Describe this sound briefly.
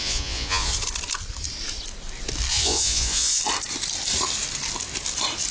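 American Pit Bull Terrier biting and gnawing a wooden stick held in a person's hand, the wood cracking and crunching in repeated short snaps as the dog splinters it, with a few short whines from the dog.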